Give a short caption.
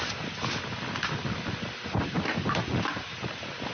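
Wooden blocks and boards being handled on a workbench: scattered knocks and clatters as pieces are picked up and set down.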